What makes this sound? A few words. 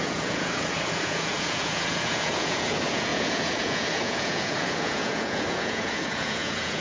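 toy train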